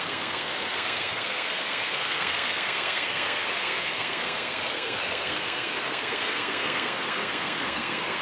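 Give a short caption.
Shallow rocky river running over boulders in small rapids: a steady rush of flowing water.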